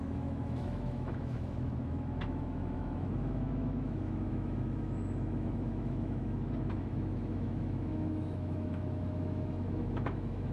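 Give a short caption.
Mini excavator running steadily while digging, with occasional sharp knocks and scrapes as the bucket works the dirt.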